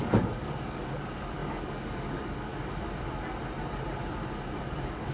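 Yurikamome 7500 series rubber-tyred automated guideway train running along its guideway with a steady rumble. A single sharp knock comes about half a second in.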